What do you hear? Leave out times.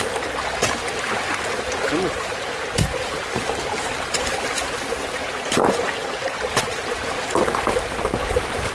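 Irregular sharp knocks and clacks, a dozen or so, over a steady rush of running stream water.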